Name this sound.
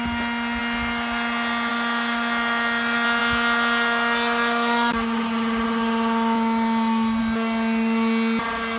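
drill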